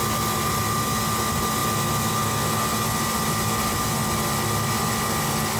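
Reach-in freezer condensing unit running: compressor and condenser fan making a steady hum with a steady high whine on top. The compressor is running but not pumping (suction not pulling down, head pressure rising), which the technician suspects is a bad suction valve, leaving it overheating and cutting out on overload.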